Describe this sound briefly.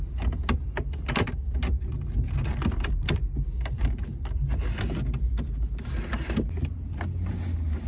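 Clicks, knocks and rattles of the VW Golf 4's plastic dash trim and a double-DIN head unit being pried with a plastic tool and slid in and out of the dash, over a steady low rumble.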